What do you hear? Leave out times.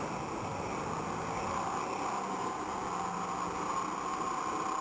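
Off-road jeep on the move: its engine running together with tyre and body noise at an even level.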